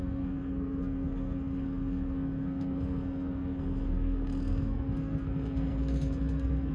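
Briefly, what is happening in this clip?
Class 158 diesel multiple unit under way, heard from inside the carriage: the underfloor diesel engine runs at a steady drone over the rumble of the wheels on the rails.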